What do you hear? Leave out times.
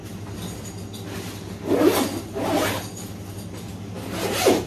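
Steady low hum of a commercial fridge's refrigeration compressor running while it is being charged with refrigerant.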